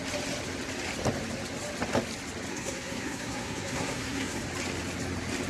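Steady low mechanical hum, like a running engine, with two sharp knocks about a second and a half and one and a half seconds in.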